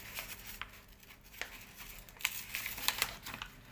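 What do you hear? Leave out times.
A sheet of paper rustling and crinkling as it is folded and creased by hand, in short irregular rustles and crackles.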